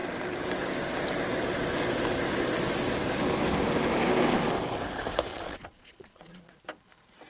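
A steady engine hum with rushing wind noise, swelling a little and then cutting off abruptly about six seconds in. After that only a quiet background with a few faint clicks remains.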